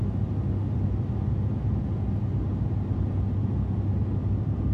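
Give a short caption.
Loud, steady drone of an ATR 72-600's twin turboprop engines and propellers in flight, heard inside the passenger cabin as an even low hum that doesn't change.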